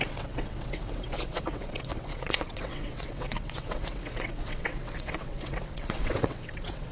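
Close-miked eating: a woman bites into a golden pastry roll and chews, with many quick, irregular mouth clicks and crackles.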